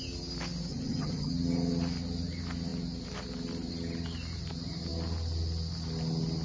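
Steady high-pitched insect chorus, with footsteps on gravel about every two-thirds of a second.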